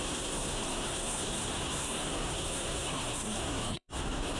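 A steady, high chorus of insects such as crickets. The sound cuts out for a moment about four seconds in, and two short high chirps come near the end.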